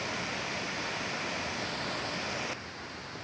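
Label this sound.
waterfall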